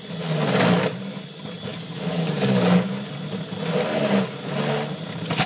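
Electric juicer motor running while sweet potato pieces are pressed down its feed chute with the pusher. A steady hum swells into louder grinding three times as the food meets the cutter.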